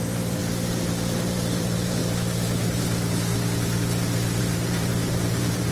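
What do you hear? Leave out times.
Three-wheeler-mounted crop thresher running steadily while threshing, a constant engine-and-drum hum with a rushing noise of the fan, chaff and grain over it.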